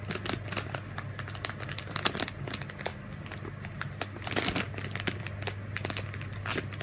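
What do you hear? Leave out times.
Plastic BeanBoozled jelly bean packet crinkling and crackling as it is handled, in irregular bursts of rustle.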